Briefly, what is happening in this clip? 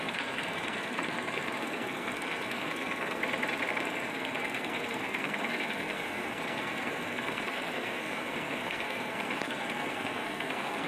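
Kalpvrux SLR 07 surface slitter rewinder running at speed, slitting and rewinding 28-micron LD film: a steady, even machine noise.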